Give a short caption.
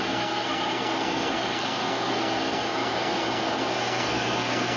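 Metal lathe running under a turning cut on a steel DOM tube.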